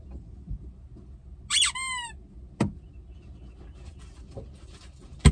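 One short, high squeak falling in pitch about one and a half seconds in, then a sharp click, and a thump followed by a few light knocks near the end.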